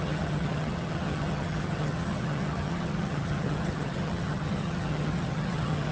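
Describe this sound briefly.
Almond harvest machinery running steadily: a Flory pickup machine's engine and conveyor running loud while it unloads nuts into a nut cart.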